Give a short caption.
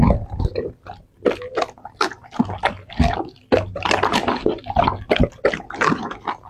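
Doberman eating raw meat and frozen berries off a plate: a steady run of wet chewing and crunching bites.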